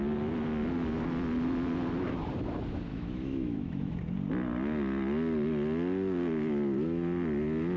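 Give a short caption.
Motocross dirt bike engine heard from on board, revving up and down as the throttle is worked.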